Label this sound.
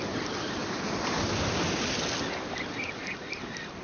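sea waves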